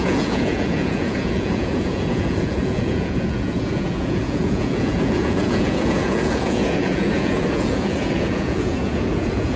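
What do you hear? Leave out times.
Freight train cars rolling past at speed: a steady, loud rumble of steel wheels on the rails, swelling and easing a little as cars go by.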